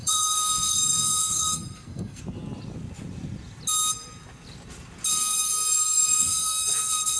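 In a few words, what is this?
train whistle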